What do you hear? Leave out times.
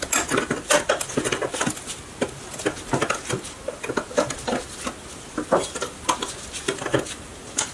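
Steel pliers and a thin screwdriver working at the tabs of a pressed-tin toy car body. Irregular clicks, taps and light scrapes of the tools on thin sheet metal, with a few sharper clicks standing out.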